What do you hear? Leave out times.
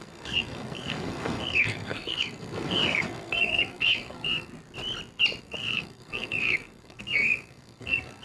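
Baby budgerigar chicks, about two to three weeks old, giving short high begging chirps while being spoon-fed.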